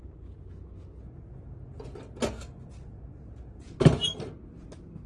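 Handling noise on a wooden bench: a couple of light knocks, then a louder clunk about four seconds in, as things are moved and set down.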